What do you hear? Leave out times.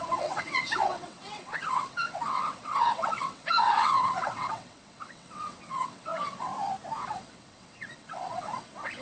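Young Australian magpie singing a long, varied warble of quick gliding chirps and twitters, in several runs broken by short pauses.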